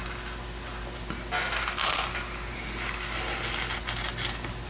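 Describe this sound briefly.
Small blade scratching as it cuts a thin sheet of Victory Brown wax around a paper template.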